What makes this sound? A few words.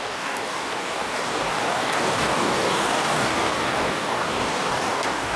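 ocean waves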